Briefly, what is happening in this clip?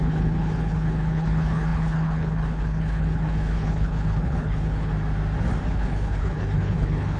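A 1956 Porsche 356A's air-cooled flat-four engine, heard from inside the cabin, accelerating through the gears.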